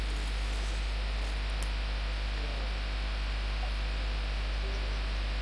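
Steady low mains hum with a faint hiss, and a few faint small handling sounds, the first about two seconds in.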